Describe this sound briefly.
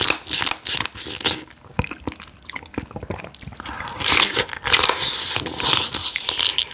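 Close-miked biting and chewing of soy-marinated raw crab (ganjang gejang) with rice: a dense run of sharp, wet crunches and clicks as the crab is bitten and chewed.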